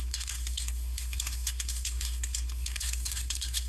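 Typing on a computer keyboard: a quick, irregular run of key clicks over a steady low electrical hum.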